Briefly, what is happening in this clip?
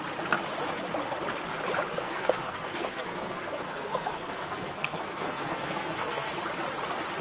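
Stream water flowing steadily.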